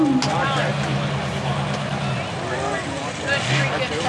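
Mega mud truck's engine running with a steady low drone that eases off about halfway through and picks up again near the end, with voices over it.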